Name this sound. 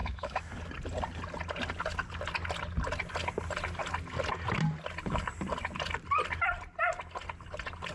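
dog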